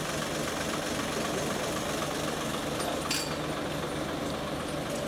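Kato truck crane's diesel engine running steadily at a low, even rumble as it holds the load, with a short sharp click about three seconds in.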